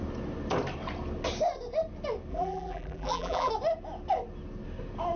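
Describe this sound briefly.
Babies babbling and laughing in short, high-pitched squeals and giggles.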